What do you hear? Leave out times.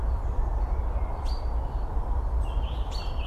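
Wild birds chirping and calling, many short high calls scattered throughout, over a steady outdoor hiss and low rumble.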